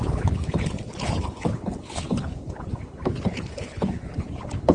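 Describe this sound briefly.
Kayak paddling: paddle blades dipping and splashing in the water, with irregular knocks and drips and wind buffeting the microphone.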